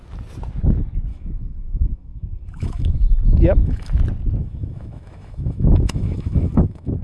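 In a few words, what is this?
water on hull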